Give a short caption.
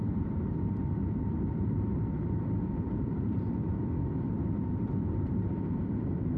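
Cabin noise of a Boeing 737 MAX 8 airliner on final approach: a steady deep rumble of engines and airflow, with a steady whine above it that holds one pitch throughout.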